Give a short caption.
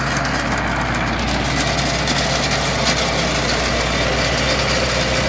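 Zetor 7245 tractor's four-cylinder diesel running steadily under load while its rear flail mulcher chops low grass with a constant rushing hiss.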